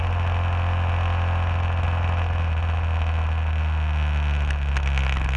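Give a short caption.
Yamaha 135LC motorcycle's small single-cylinder engine and wind rush heard from a low-mounted camera.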